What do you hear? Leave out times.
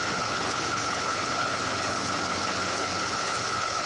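Boat engine running with a whining note.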